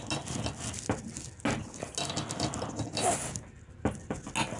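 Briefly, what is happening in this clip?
Irregular metal clinks, clicks and scrapes of a wrench and socket turning the half-inch bolts on the cover plate of a Watts 009 reduced-pressure backflow preventer, with tool and bolts knocking against the valve body.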